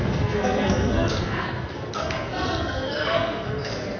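Indistinct voices and chatter of players and spectators echoing in a school gymnasium, with a few sharp knocks of a ball bouncing on the hardwood floor.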